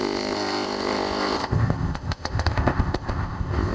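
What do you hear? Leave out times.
Mini John Cooper Works (F56) 2.0-litre turbocharged four-cylinder through a Pro Tuning valved exhaust, heard close to the twin tailpipes. It accelerates repeatedly through the gears.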